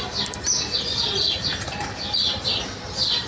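A small bird chirping over and over: short, high chirps that each fall in pitch, about three a second.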